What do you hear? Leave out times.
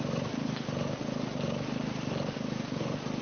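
Cat purring steadily.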